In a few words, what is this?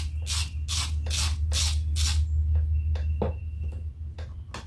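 ratchet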